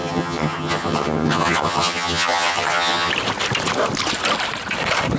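Jumbled knocks, clicks and splashing as a pickerel is handled and let go over the side of a boat, with the camera jostled about.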